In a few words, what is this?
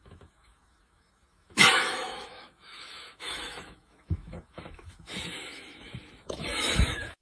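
breathing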